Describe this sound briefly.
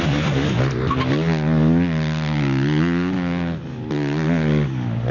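Four-stroke motocross bike engines revving hard and backing off again and again as they ride a dirt track.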